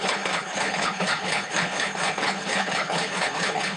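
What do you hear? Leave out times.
Small homemade anvil-mounted power hammer (the Hardy Hammer) running, its ram striking red-hot mild steel bar stock on a bottom die in a fast, steady rhythm over a steady hum, as a tong jaw is forged. The blows break off briefly a few times.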